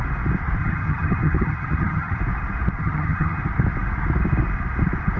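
Steady, muffled rush of stream water heard through an underwater camera, with a dull low rumble. A few clicks come near the end.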